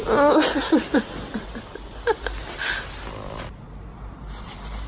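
A short drowsy mumble or groan from a person just woken in bed in the first second, followed by a couple of faint clicks and then a quiet room hum.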